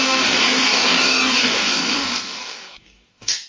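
Electric mixer grinder running at full speed, coarsely grinding roasted peanuts and sesame seeds in its steel jar. It is switched off about two seconds in and winds down, followed by two short plastic clicks as the lid is taken off.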